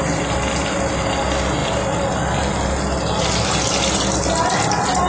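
Water poured from a small cup into a pot of thick vegetable curry, a faint splashing pour heard mainly from about three and a half seconds in.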